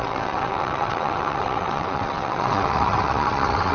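Fishing boat's engine running steadily, a continuous hum and rumble. A deeper low drone swells in about two-thirds of the way through.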